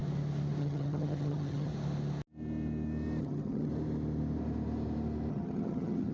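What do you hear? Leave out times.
Jet ski engine running steadily at speed, with water rushing and wind on the microphone.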